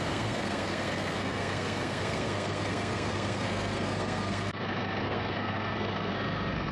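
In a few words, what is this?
car engine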